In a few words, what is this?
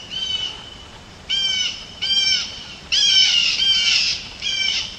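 crow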